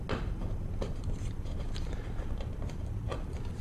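A few small ticks and one sharp click, about a third of a second in, from trimmed painter's tape offcuts being peeled off a plywood board, over a steady low room hum.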